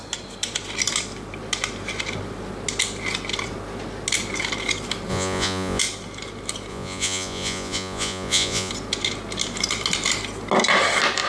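Hard black plastic case being unlatched and handled: scattered light clicks and rattles of plastic parts, with a busier clatter near the end.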